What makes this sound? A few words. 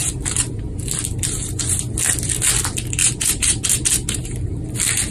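marker on bubble wrap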